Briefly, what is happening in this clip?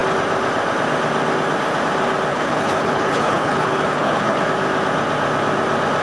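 Steady drone of a train, an even hum that keeps one pitch and level.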